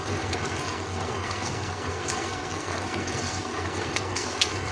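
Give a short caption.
Utility-knife blade cutting into a bamboo cage panel.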